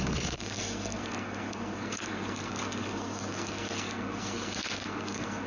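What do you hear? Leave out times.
Flaky, many-layered baked pastry (saya çöreği) being pulled apart by hand.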